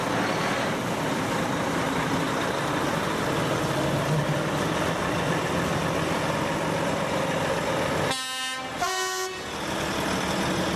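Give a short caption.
Volvo FH tractor units driving past one after another, their diesel engines running, with toots of a truck horn.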